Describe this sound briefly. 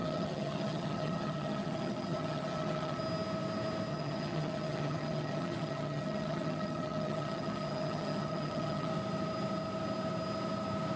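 Helicopter in flight heard from inside the cabin: a steady, loud drone of engine and rotor, with a low hum and several higher held whining tones over a rushing noise.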